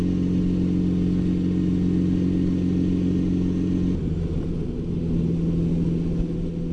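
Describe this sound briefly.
1984 Honda Gold Wing Aspencade's flat-four engine running at a steady cruise on the road.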